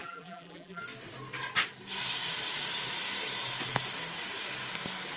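Blended tomato, pepper and onion puree poured into a hot pot of fried egusi, setting off a sudden steady sizzle about one and a half seconds in, after a couple of light knocks.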